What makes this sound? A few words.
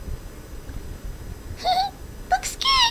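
meow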